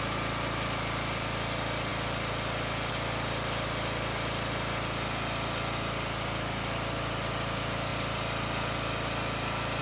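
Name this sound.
lawn mower engine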